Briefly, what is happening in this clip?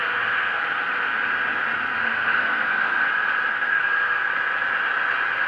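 Model Vossloh G 2000 diesel locomotive's sound decoder playing a steady diesel engine drone through its small loudspeaker, mixed with the running of the model train on its track.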